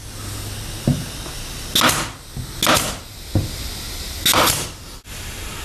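Pneumatic nail gun firing three sharp shots, about two, three and four and a half seconds in, driving nails through a thin wooden runner strip into the frame. There are a couple of lighter knocks of wood being handled in between.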